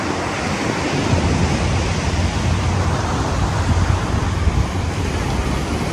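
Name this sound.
ocean waves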